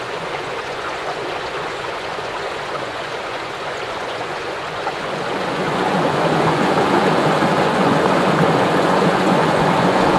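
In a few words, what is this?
stream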